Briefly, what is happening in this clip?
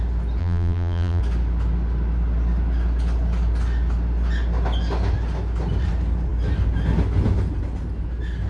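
TTC Line 1 Toronto Rocket subway train running at speed, heard from inside the car: a steady low hum from the motors and wheels on the rails, with scattered clicks and knocks.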